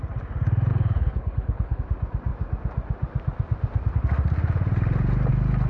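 Honda CB350's single-cylinder four-stroke engine pulling at low revs, its separate firing beats about ten a second. From about five seconds in it settles into a steadier, smoother hum.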